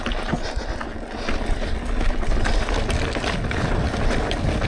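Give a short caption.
Mountain bike rolling over rock and dirt, with low rumble and knocks from the rough trail.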